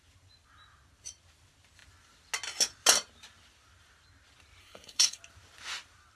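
A metal combination square and other hand tools clinking and tapping on birch plywood as the pieces are marked out: three sharp clinks close together around the middle, the last the loudest, and two more near the end.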